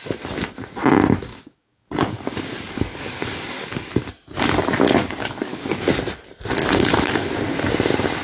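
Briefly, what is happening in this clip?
Inflatable vinyl boats being squeezed flat by hand to deflate them: air rushing out in irregular stop-start gusts, with the vinyl crinkling and rubbing.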